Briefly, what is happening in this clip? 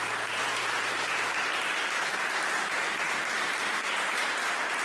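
The faint ringing tail of an a cappella choir's final chord.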